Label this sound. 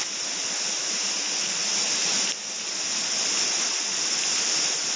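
waterfall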